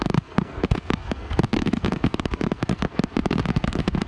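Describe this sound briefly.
Aerial fireworks display.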